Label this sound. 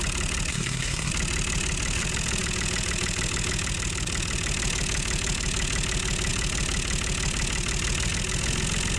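tractor engine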